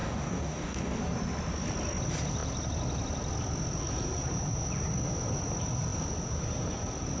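Insects trilling steadily at one high pitch, with a faint click about a second in.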